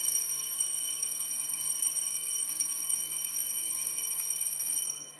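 Altar bells ringing steadily for about five seconds, then fading out near the end. This is the ringing that marks the elevation of the chalice at the consecration.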